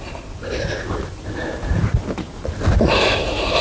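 A man breathing during resistance-band rows, with a loud breathy exhale about three seconds in, just after two brief dull low thumps.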